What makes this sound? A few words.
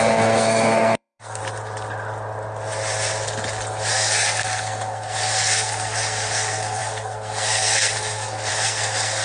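motor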